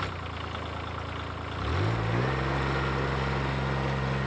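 Grasshopper 721D zero-turn mower's Kubota three-cylinder diesel running just after starting, then revved up about two seconds in to a higher, steady speed.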